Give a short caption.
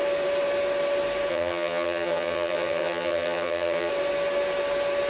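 TIG welding steel.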